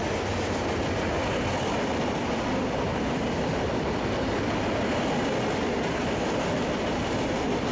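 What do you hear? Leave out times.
Freight train's cars rolling past on a curve: a steady, loud rumble of steel wheels on rail with clickety-clack from the rail joints.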